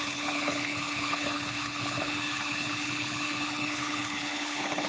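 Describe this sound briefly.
Russell Hobbs electric hand mixer running with a steady hum, its beaters churning a stiff, crumbly oat cookie dough in a plastic tub.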